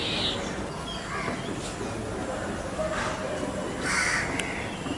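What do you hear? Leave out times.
Birds calling now and then over faint outdoor background noise.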